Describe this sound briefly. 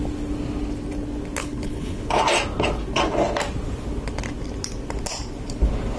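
Small plastic Lego pieces clicking and rattling as they are handled and pressed together.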